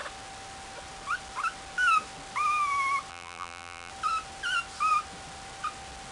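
A month-old puppy whimpering: a string of short, high whines, with one longer drawn-out whine about two and a half seconds in.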